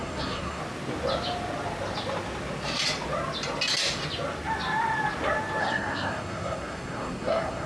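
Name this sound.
cutlery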